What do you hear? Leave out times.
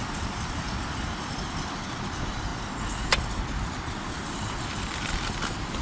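Small dual electric motors of a 1/20-scale RC rock-crawler truck running as it drives over grass: a steady whirring rush with occasional sharp clicks. Ends abruptly.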